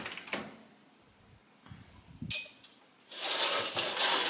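Kitchen oven door being pulled open, then a foil-lined metal sheet pan being lifted and handled, the aluminium foil crinkling and the pan scraping, louder from about three seconds in.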